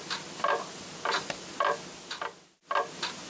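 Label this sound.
clock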